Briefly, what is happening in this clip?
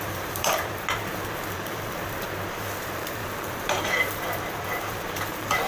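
A steel spatula scraping and tapping against a nonstick frying pan while it slides under and folds an egg omelette, a few short clicks and scrapes.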